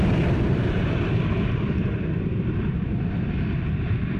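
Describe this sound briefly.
Fighter jets in formation flying past: a loud jet-engine roar that fades as they draw away, its hiss dying first and leaving a low rumble.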